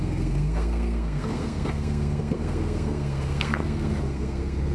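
Off-road 4x4 truck engine running loudly, its revs rising and falling several times, with a short sharp noise about three and a half seconds in.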